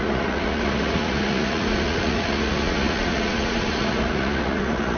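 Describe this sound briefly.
Interior running noise of an LM-68M3 tram in motion: a steady rumble and hiss from wheels on rails.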